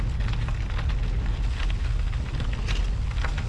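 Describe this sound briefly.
Bicycle riding on a snowy road, picked up by a handlebar-mounted action camera: a loud, steady wind rumble on the microphone, with continuous crackling from studded winter tyres rolling over snow and ice.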